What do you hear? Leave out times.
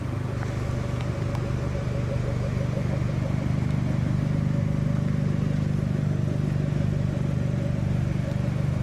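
Fiat 500 Abarth's 1.4-litre turbocharged four-cylinder idling steadily through a tuned aftermarket exhaust, a deep, even burble.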